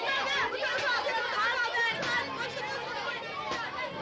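Many children's high voices shouting and calling over one another in a continuous babble during a game of football.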